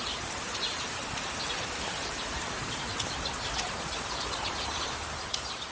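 Outdoor ambience with faint bird chirps over a steady low rumble; it cuts out abruptly near the end.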